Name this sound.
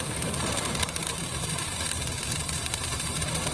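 welding arc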